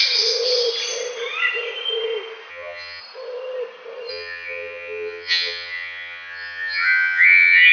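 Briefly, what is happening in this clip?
Forest birdsong ambience.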